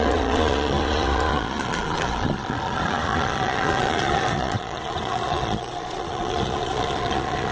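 Electric valve actuator's motor running steadily as it drives the butterfly valve from about a quarter to half open in response to a rising 4–20 mA signal.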